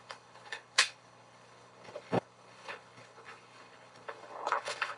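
Sharp plastic clicks and taps from handling a marker-ink airbrush and its felt-tip markers, the loudest click about a second in and a quick cluster of clicks near the end. A low steady electrical hum runs underneath.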